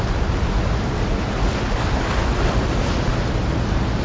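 Wind buffeting the microphone over a steady wash of water, a dense low rumble with hiss above it and no distinct tones or knocks.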